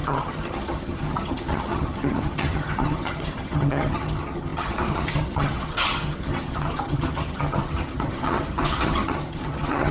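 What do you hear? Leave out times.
Rats scrabbling and scurrying over a wire-mesh lid, a glass tank and a wooden ramp: irregular clicks, taps and scratching, with a few longer bursts of scrabbling.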